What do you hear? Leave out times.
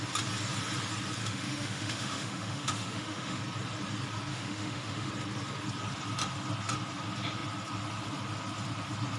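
Pork pieces sizzling in a wok with freshly added soy sauce, as a spatula stirs and scrapes them, clicking against the wok at irregular intervals. A steady low hum runs underneath.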